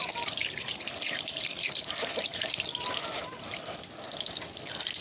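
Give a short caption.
Running water trickling and splashing, with many irregular drips and splashes.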